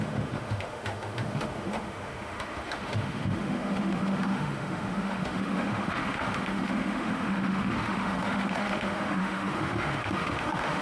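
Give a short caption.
00 gauge model trains running on the layout's track: many fine clicks of wheels over rail joints over a steady motor hum.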